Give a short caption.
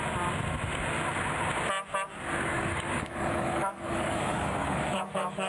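Lorries in a passing convoy sound their air horns over the noise of their diesel engines and tyres. The horns come in many separate blasts of several pitches.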